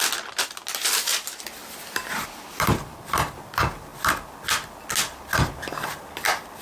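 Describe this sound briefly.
Kitchen food-prep sounds: faint handling clicks, a stretch of scraping.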